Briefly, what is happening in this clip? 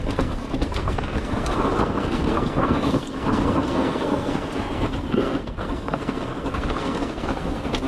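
Mountain bike being ridden over a rough trail: tyres rolling over dirt and rock and the bike rattling in a steady run of small knocks, with wind buffeting the action camera's microphone.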